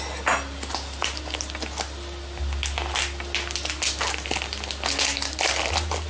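Irregular crinkling and crackling with scattered sharp clicks as corn on the cob is handled for cutting, over a low steady hum.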